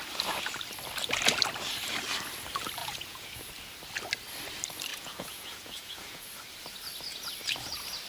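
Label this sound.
rowboat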